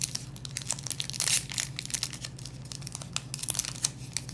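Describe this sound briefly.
Foil wrapper of a Pokémon TCG booster pack being crinkled and torn open by hand: a run of irregular crackles and rips over a steady low hum.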